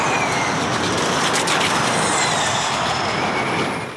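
Formula E electric race cars at speed: a high whine from the electric drivetrains, gliding in pitch, over a steady rush of tyre and air noise.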